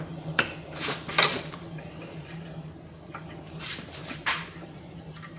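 Steel rod clinking and scraping against a hot steel knot of quarter-inch round stock clamped in a vise, as the loops are worked into line: a few sharp metallic taps, the loudest about a second in, over a steady low hum.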